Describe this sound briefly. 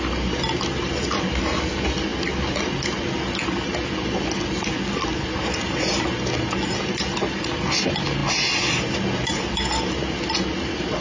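Wooden chopsticks clicking and scraping against a ceramic bowl as food is stirred and picked up, in scattered sharp taps, with chewing and eating noises between them. A steady low hum runs underneath.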